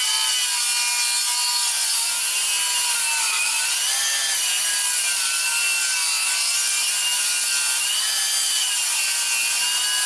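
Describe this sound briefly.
Makita 40V brushless 235 mm circular saw ripping a long timber board, its motor whine dipping and recovering in pitch as the blade loads up in the wood.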